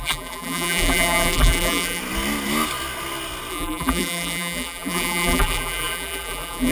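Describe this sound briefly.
Dirt bike engine revving up and down over and over as it is ridden along a rough trail.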